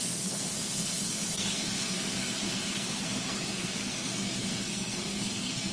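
Steak sizzling on the domed grill plate of an electric hot pot and grill combo, with the broth boiling in the pot around it: a steady hiss.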